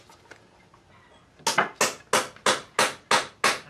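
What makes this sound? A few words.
hammer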